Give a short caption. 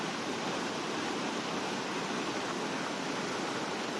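Brown floodwater rushing over a low concrete dam crossing, a steady, loud churning rush of whitewater rapids.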